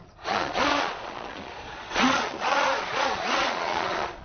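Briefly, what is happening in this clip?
Electric RC desert truck (Traxxas UDR) driving across a wooden plank deck: motor and tyres on the boards in uneven bursts, starting and stopping repeatedly as the throttle comes on and off.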